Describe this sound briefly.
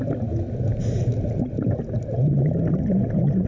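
Scuba breathing heard underwater.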